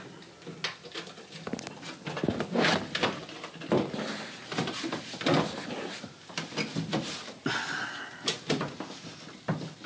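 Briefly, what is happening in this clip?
Irregular knocks, clunks and rustles of hands working inside a cramped air handler cabinet, moving an insulated panel and copper refrigerant fittings against the sheet-metal casing and evaporator coil.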